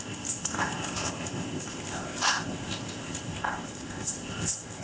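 Steel spoon stirring soaked moong dal with grated coconut and mango in a plastic bowl: soft scrapes and a few light clicks of the spoon against the bowl, over a steady low hum.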